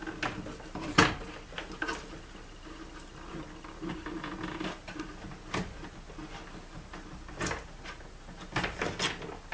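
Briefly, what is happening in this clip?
Hands handling wiring inside a WFCO 8955 power center: scattered clicks, taps and rustles of wire against the plastic housing and terminals.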